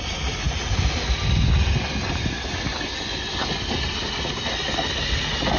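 Water pouring steadily out of a water container, a continuous hiss with a low rumble underneath.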